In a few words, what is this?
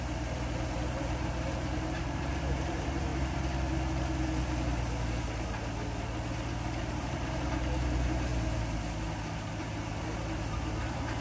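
tractor engine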